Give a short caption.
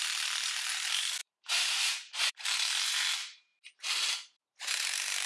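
DeWalt cordless impact driver with a socket running bolts down tight on a steel motorcycle wheel carrier.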